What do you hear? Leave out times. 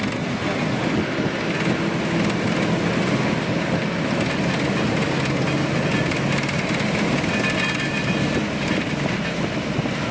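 Steady engine and road noise heard from inside a moving KSRTC Sarige bus at speed.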